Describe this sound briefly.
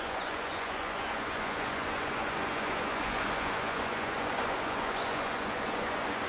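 Steady outdoor wash of sea and wind noise, with no distinct engine tone.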